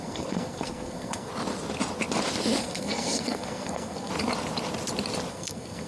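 A person chewing a mouthful of about two tablespoons of snow, letting it melt in the mouth, with irregular small crunches and wet mouth clicks.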